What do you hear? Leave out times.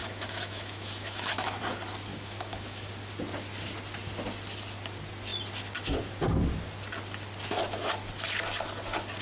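Kitten clawing, biting and kicking at a cardboard paper towel tube: irregular scratching and scraping of claws and teeth on the cardboard.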